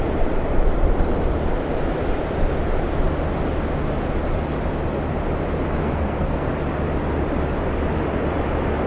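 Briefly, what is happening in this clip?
Ocean surf washing onto a beach, with wind buffeting the microphone.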